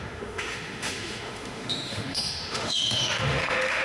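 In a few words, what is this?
basketball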